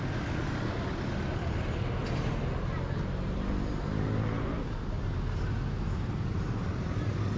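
Close street traffic: cars and motorcycle-sidecar tricycles running and passing at low speed, a steady engine noise, with one engine's hum standing out around the middle.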